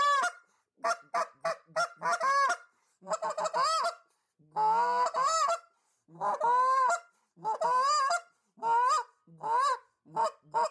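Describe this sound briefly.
Molt Gear EX3 goose call blown by mouth, with the hands cupped around it: a continuous string of honks and quick clucks in bursts and rapid runs, with short gaps between. Each note swings up and back down in pitch.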